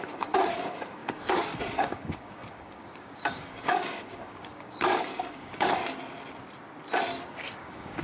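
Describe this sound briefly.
Wooden Wing Chun dummy being struck by hands and arms: a running series of sharp wooden knocks in irregular clusters, often two or three in quick succession, as the dummy's arms and trunk are hit.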